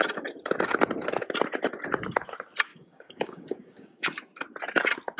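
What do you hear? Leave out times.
Ice skate blades scraping and chattering over rough, bumpy natural lake ice, stride after stride, a continuous rasp broken by many clicks and knocks that swells and fades unevenly.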